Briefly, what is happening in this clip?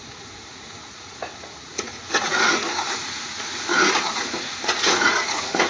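Spinach sizzling in hot oil with onions and garlic in a large metal pot, turned over in bursts by a long metal spoon scraping and clanking against the pot. The stirring comes in three spells.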